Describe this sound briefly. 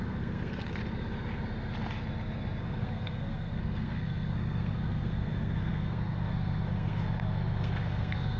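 Car engine idling steadily with a low hum.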